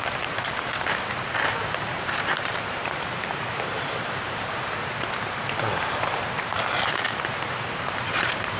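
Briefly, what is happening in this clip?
A ferro rod is struck again and again with the spine of a knife, giving short, sharp rasping scrapes in irregular bursts as sparks are thrown onto pine feather sticks and charred wood, over a steady background hiss. The sparks do not light the tinder.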